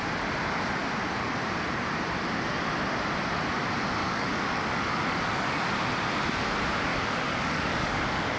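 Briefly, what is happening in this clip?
Ocean surf breaking and washing up the beach: a steady rushing noise that swells a little as waves come in.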